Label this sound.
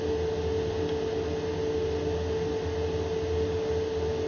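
table saw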